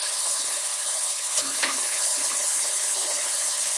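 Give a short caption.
Raw mutton pieces sizzling and frying in hot onion-tomato masala in an open pressure cooker, a steady hiss with a few faint clicks of the ladle.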